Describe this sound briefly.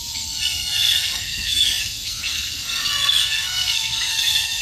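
Woodland birds singing, many short high chirps and trills overlapping.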